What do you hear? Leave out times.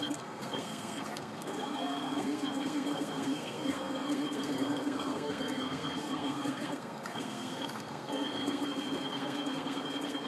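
MendelMax 3D printer running a print: its stepper motors whine in two steady pitches, one low and one high, with brief pauses now and then as the head changes moves.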